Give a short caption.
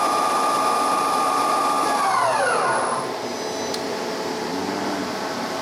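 Bridgeport Powerpath 15 CNC lathe spindle running at about 4,270 rpm with a steady multi-tone whine.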